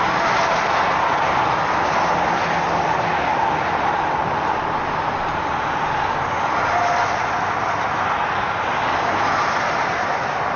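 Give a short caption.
Highway traffic.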